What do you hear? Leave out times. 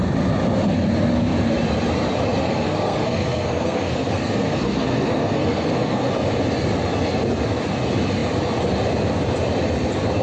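Freight train of boxcars behind a locomotive passing close by.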